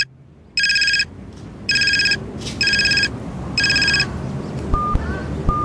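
Mobile phone ringtone: five short, trilling rings about once a second, followed by two short single-pitch beeps near the end.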